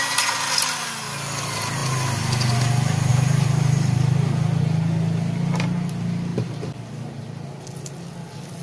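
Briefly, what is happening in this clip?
Electric hand mixer running as it creams margarine and sugar in a glass bowl, its beaters knocking against the glass.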